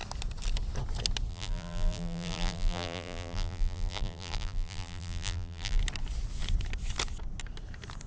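Sheets of white paper being folded and creased by hand into paper airplanes: crisp crinkles and rustles throughout, over a low wind rumble on the microphone. A short low hum, held for about a second, sounds about one and a half seconds in.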